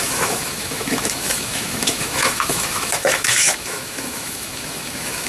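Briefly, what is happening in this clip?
Hands pressing and tucking tulle trim around a train case's mirror frame while hot-gluing it: light scattered rustles and clicks.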